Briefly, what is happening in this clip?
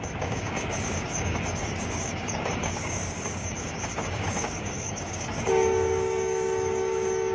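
ZCU-30 diesel-electric locomotive running along the line, heard from its cab as steady engine and rail noise.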